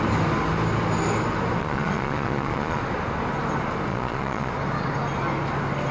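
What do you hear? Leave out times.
Hong Kong double-decker electric tram running, heard from on board: a steady rumble mixed with road traffic.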